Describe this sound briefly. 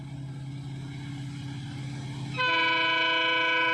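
Diesel locomotive's air horn sounding two long chords of several tones.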